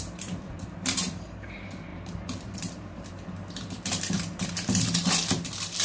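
Crinkly plastic wrapper being peeled and torn off a hard plastic LOL Surprise Pets ball, with fingernails clicking and scratching on the shell. The crackling gets busier and louder about three and a half seconds in.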